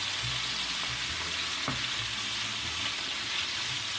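Cubes of extra firm tofu frying in hot oil in a skillet, a steady hiss of sizzling as a wooden spatula stirs them; the tofu is still giving off a lot of moisture into the oil. One sharp knock comes a little before halfway through.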